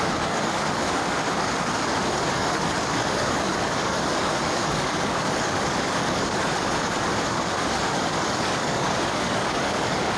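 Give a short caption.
Mountain creek rushing over rocks in a steady, unbroken rush of water.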